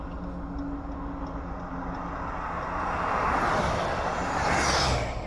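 Road traffic: a steady low rumble, with a vehicle passing by whose rush swells to a peak about five seconds in and falls away. A short low thump follows just after.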